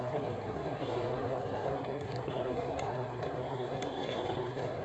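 Fingers mixing rice with dal and aloo posto on a metal plate: soft squishing and faint scattered clicks over a steady background noise.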